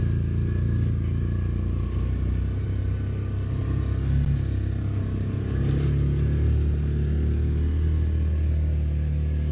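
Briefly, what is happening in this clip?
Side-by-side utility vehicle's engine running under way, a loud low drone that rises and falls a little in pitch.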